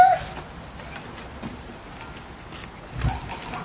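A guinea pig's rising squealing call, ending about half a second in. After it come faint, scattered small clicks as the guinea pig nibbles and picks up a carrot slice.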